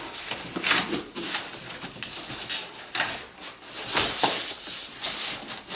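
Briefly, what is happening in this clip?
Cardboard shipping box and packaging rustling and scraping in irregular bursts as a bicycle's wrapped-together parts are pulled up out of it.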